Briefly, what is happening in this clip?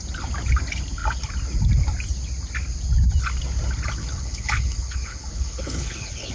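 Shallow river water trickling and lapping.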